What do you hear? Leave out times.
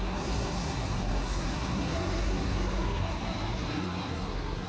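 City bus engines running as buses move through a bus interchange, over steady traffic noise.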